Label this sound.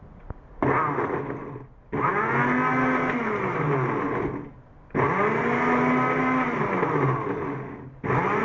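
mixer grinder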